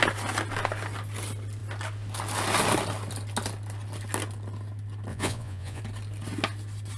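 Packaging crinkling and rustling as a thin plastic bag of small toy parts is handled and opened, with a few light clicks.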